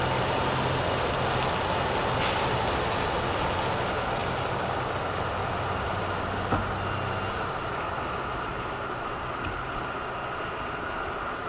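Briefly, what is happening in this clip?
Mercedes-Benz GenH2 hydrogen fuel-cell electric truck driving, mostly tyre and road noise with a low steady hum and no diesel engine note.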